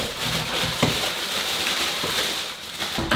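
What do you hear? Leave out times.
Ice rattling and knocking in a bathtub of ice water: first a continuous rushing rattle.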